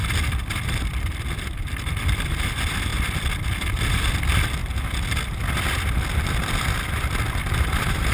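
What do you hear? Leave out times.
Wind buffeting the camera microphone over the rolling rumble of a land yacht's wheels on a hard, dry lake bed as it sails along.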